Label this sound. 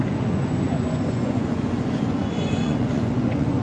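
traffic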